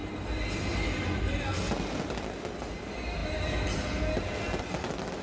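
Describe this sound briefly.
Fireworks display: aerial shells bursting in quick succession with dense popping and crackling, in several clusters of rapid bangs.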